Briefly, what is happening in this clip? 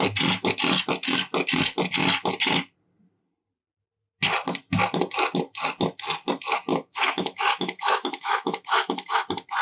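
Clear slime squished and kneaded by hand close to the microphone.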